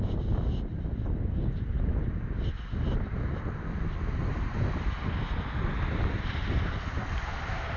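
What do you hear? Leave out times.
Wind buffeting the microphone, a steady low rumble that gusts up and down. A car drives past on the street.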